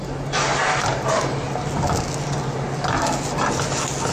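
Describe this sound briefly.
Metal spatula scraping and clicking against a hot dosa tawa in irregular bursts as a dosa is loosened and folded.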